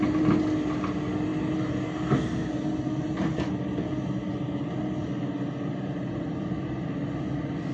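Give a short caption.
Hyundai crawler excavator's diesel engine running under working load as it digs and loads sand.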